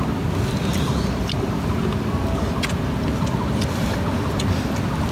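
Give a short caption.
Steady outdoor background noise with a few faint, sharp clicks of a metal spoon against a metal cooking pot while eating stew and rice.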